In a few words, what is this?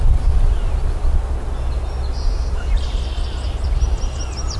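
bird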